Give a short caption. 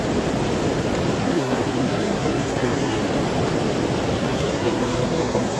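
Fast-flowing river water rushing and churning with whitecaps, a steady even rush of water noise.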